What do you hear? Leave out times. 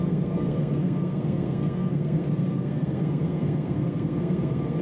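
Steady cabin noise inside an Airbus A320 airliner: an unchanging low drone with a thin, faint steady whine above it and a few light ticks.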